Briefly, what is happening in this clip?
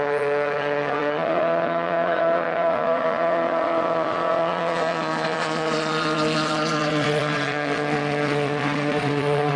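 Two-stroke racing outboard engines running at a steady speed, a loud even drone.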